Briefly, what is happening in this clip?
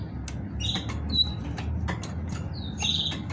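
Caged female great tit giving short, high call notes scattered through, amid fluttering wings and frequent sharp clicks as it hops and lands on the perches and wire bars. These are the calls a female gives to prompt males to sing.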